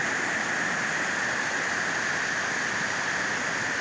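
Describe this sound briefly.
Loud, steady rushing of a swollen, muddy river tumbling through rapids, with no breaks.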